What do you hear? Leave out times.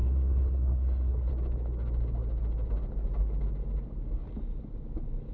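Car driving, heard from inside the cabin.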